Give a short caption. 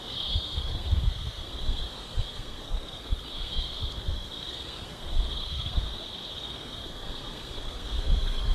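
Common grasshopper warbler (Locustella naevia) reeling.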